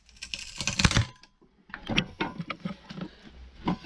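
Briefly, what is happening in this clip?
Pallet boards being levered off with a long-handled pallet-breaker bar: repeated loud wooden cracks and creaks as the boards split and come free, with knocks, scraping and clatter of loose boards and metal.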